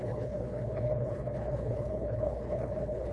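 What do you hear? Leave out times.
Steady hum of the fish room's aquarium equipment running, with a low drone and a higher steady tone, and a few faint clicks over it.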